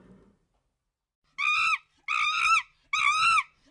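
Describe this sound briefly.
A horse whinnying.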